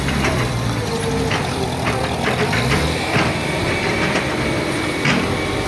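Single-drum vibratory road roller's diesel engine running steadily as it works a dirt slope, with a few sharp knocks scattered through the hum.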